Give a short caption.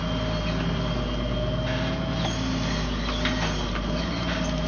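Hydraulic excavator's diesel engine running steadily under load, with a hydraulic whine that wavers up and down in pitch as the arm works.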